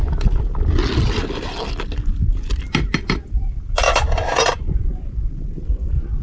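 Scattered clinks, knocks and scrapes of household items being handled, with a short hiss about a second in and a brief clatter about four seconds in.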